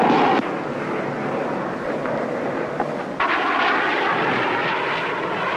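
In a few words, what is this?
jet aircraft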